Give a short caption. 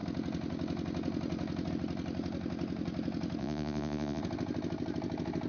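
A boat's motor running steadily with a fast, even putter, heard from on board as the boat moves along the river.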